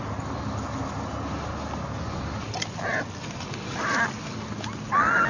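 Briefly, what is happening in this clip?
Six-week-old dachshund puppies yipping and whining.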